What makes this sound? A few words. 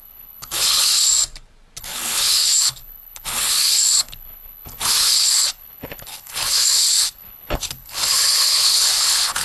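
charcoal on paper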